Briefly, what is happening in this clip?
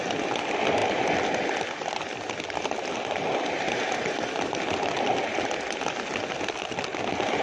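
Rain falling on a plastic sheet close overhead, a dense run of fine drop clicks over a steady hiss.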